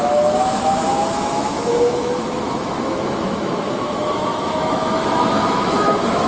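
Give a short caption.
Southeastern Class 465 Networker electric multiple unit accelerating away: its traction motors give a series of rising whines that climb in pitch step after step, over the rumble of wheels on the rails.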